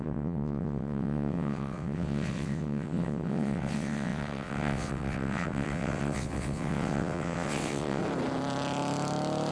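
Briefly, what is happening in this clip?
Rally car engine revving hard as the car accelerates and changes gear, its pitch repeatedly climbing and dropping.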